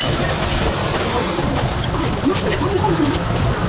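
Busy city-street background noise with a steady low rumble, as the recording moves along a sidewalk. A short high beep sounds right at the start, and a few low, curving call-like sounds come in the middle.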